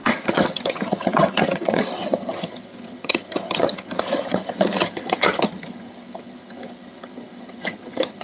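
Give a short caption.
Clear plastic packaging and its tape being slit with a utility knife and worked off a cube: scattered crinkles, crackles and ticks.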